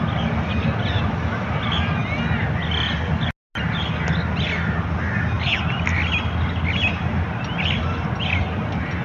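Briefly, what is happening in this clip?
Many birds chirping and calling in quick short notes over a steady low rumble.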